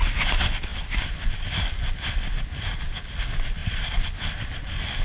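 Irregular crunching and knocking of travel over packed snow on a forest trail, over a steady low rumble of handling or wind noise on the camera's microphone.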